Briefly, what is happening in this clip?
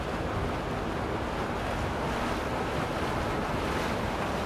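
Steady rushing of water and wind noise from passing boats.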